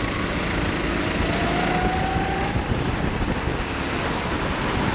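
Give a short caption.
Go-kart engine running at racing speed, heard from a camera mounted on the kart, under heavy wind and rushing noise; the engine note rises and falls as the kart goes through the corners.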